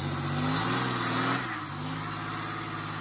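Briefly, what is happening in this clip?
The 2018 Ram 2500's 6.7-litre Cummins turbo-diesel inline-six revs hard during a burnout while the rear tires spin on the pavement.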